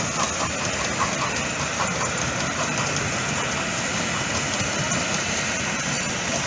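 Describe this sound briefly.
Miniature steam locomotive, a model of Southern Railway No. 850, pulling away with its train: a quick, even run of exhaust chuffs over a steady steam hiss.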